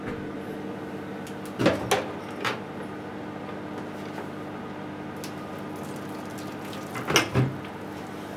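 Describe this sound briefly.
Scattered knocks and clatters of utensils in a stainless steel sink over a steady low hum.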